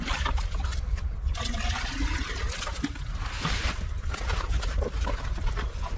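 8 hp diesel engine water pump set running with a steady low throb, with water splashing and trickling and scattered knocks over it; a single sharp click stands out about three seconds in.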